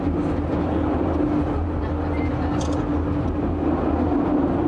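Funicular railway car running along its track, heard from inside the cabin: a steady rumble with an even hum.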